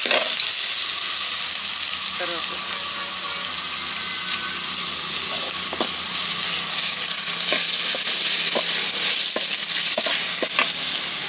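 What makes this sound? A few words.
frying onions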